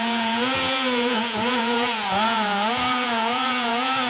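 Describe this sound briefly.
Chainsaw running at high revs while cutting through the base of a large tree trunk. Its engine pitch wavers up and down as the chain loads in the cut.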